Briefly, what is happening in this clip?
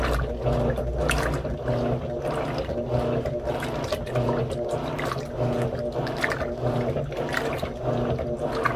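Electrolux LM13Q top-load washing machine in its agitation stage: wet curtains churning back and forth in soapy water over the motor's hum, in quick swishing strokes. A few heavier low thuds come through.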